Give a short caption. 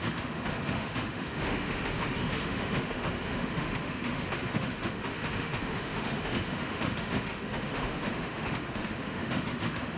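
Train running along the track: a steady rumble and rattle with many small clicks of the wheels on the rails.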